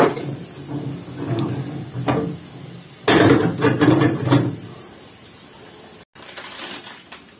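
Small glass tea glasses and a teaspoon clinking and knocking on a wooden table: a few sharp clinks, the loudest about three seconds in.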